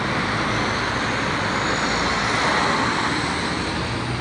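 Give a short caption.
Road traffic.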